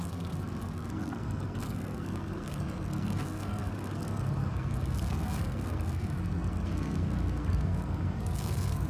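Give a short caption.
Kitten eating rice from a steel bowl: small scattered chewing and licking clicks over a steady low background rumble.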